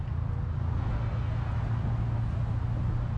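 Lifted Ford F-150 pickup's engine running at low speed as the truck creeps across the lot, a steady low hum.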